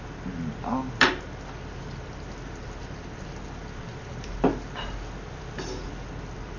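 Beef in soy sauce sizzling steadily in a frying pan while it is stirred with a wooden spatula. Sharp knocks of the spatula or utensils on the pan, the loudest about half a second in and another near the middle.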